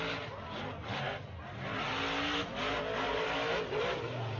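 Monster truck engines revving loudly on the dirt track, the pitch rising and falling with the throttle.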